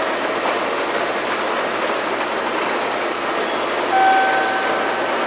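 Railway station ambience between announcements: a steady wash of train and platform noise. A brief steady tone sounds near the start and another about four seconds in.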